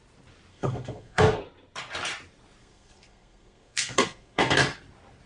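Handling noises of flexible magnet strip and the planar speaker's perforated steel plate: a string of sharp clicks and short scrapes. The sharpest click comes about one and a half seconds in, and a quick cluster of clicks follows around four to five seconds in.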